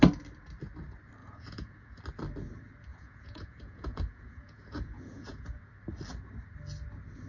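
X-Acto hobby knife shaving small cuts off a drawing pencil's point: faint, irregular scraping ticks, with one louder click near the start.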